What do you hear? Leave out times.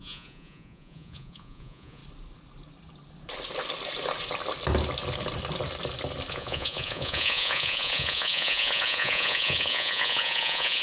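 Breaded chicken schnitzel deep-frying in hot oil in a stainless steel pot, a steady loud sizzle.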